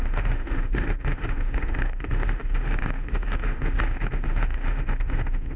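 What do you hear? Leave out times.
Inside a Subaru's cabin during a rallycross run on rough snow: the engine is running under a heavy low rumble, with frequent sharp knocks and rattles as the car jolts over bumps.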